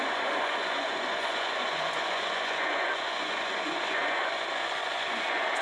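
Steady static hiss from the speaker of a Red Cross emergency weather radio tuned to NOAA Weather Radio, with no broadcast voice: the receiver's noise between alert messages.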